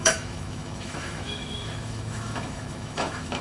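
A spatula stirring thick carrot halwa in a metal kadai, with a few short scraping strokes against the pan near the end. A single sharp knock comes just after the start.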